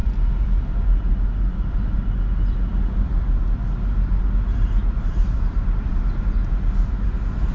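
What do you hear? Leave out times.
Car running and driving, heard from inside the cabin as a steady low engine and road rumble.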